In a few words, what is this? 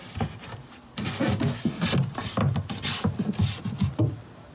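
brad nailer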